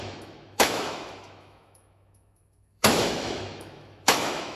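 Three gunshots on an indoor shooting range: one about a second in, then two more about a second apart near three and four seconds. Each crack fades away in a long echoing decay.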